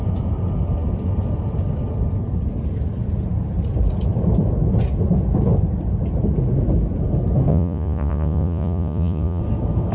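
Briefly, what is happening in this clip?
Cabin running noise of an E5 series Shinkansen: a steady low rumble with a faint whine.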